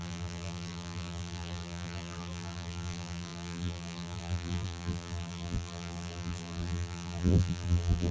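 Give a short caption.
Garden pond water trickling steadily, over a low steady hum.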